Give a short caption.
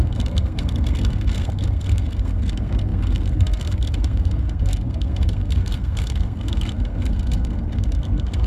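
Car driving on a gravel road, heard from inside the cabin: a steady low rumble of engine and tyres on the loose gravel, with a couple of faint ticks.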